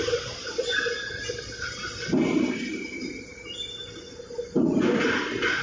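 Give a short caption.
Metal plates clinking and clanking as they are handled on a workbench.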